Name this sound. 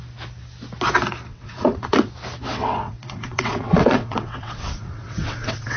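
floor fan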